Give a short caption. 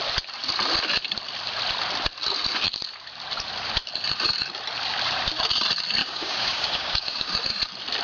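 A shovel scraping and digging wet gravel in a shallow creek bed, with stones clicking and clattering over and over against a steady splashing hiss of water.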